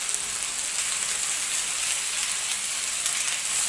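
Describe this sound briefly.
Meatballs shallow-frying in hot oil in a pan, a steady sizzle, with a few light clicks as tongs turn them against the pan.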